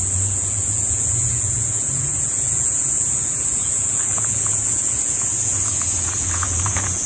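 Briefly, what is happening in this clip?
Steady, high-pitched chorus of summer insects.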